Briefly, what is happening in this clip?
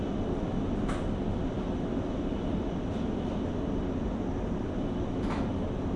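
Steady running noise of a Mizuho shinkansen at speed, heard from inside the car: an even rumble.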